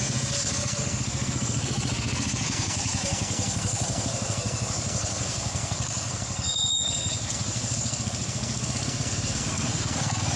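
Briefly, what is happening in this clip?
A small engine running steadily.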